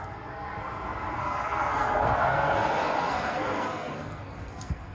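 A rushing noise swells to a peak about halfway through and fades away. Near the end come a few sharp clicks as the truck camper's exterior battery compartment door is opened.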